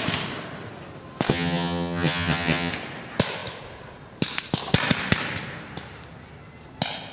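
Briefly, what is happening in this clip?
Firecrackers going off.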